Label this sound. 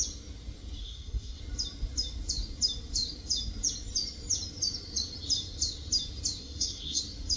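songbird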